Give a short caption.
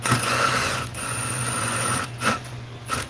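Cordless driver run in short bursts and one longer run, turning a puller's centre screw to force a worn wheel hub off its shaft.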